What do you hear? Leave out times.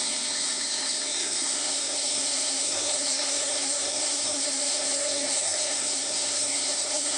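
Paint being sprayed.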